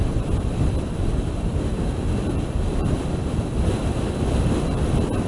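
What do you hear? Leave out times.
Wind rushing and buffeting over the onboard camera microphone of a low-flying FPV radio-controlled aircraft, a steady gusty roar heaviest in the low end, with faint steady high-pitched tones above it.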